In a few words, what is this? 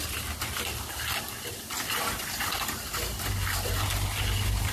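leaf rustling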